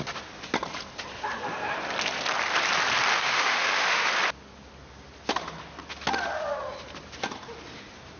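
Tennis ball struck by rackets on a clay court, followed by crowd applause that cuts off suddenly about halfway through. Then a new rally: racket hits, with a player's shriek falling in pitch on a shot.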